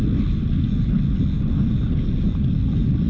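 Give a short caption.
Small fishing boat's motor running steadily at trolling speed, with some wind noise on the microphone.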